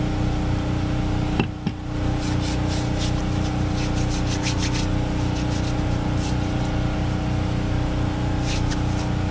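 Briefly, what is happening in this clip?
A steady mechanical hum of a running motor, several even tones, with scattered light knocks and clicks from a wooden rolling pin working pizza dough on a table.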